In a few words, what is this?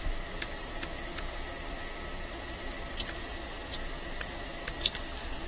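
computer clicks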